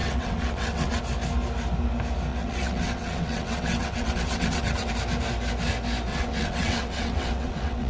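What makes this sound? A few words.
chalk pastel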